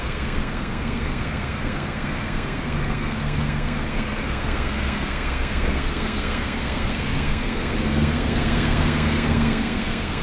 Taoyuan International Airport - in the Airport
in the Airport